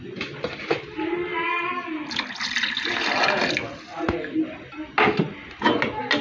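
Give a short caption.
Water poured into a pan of fried chicken masala, with a spatula stirring it and knocking against the pan again and again.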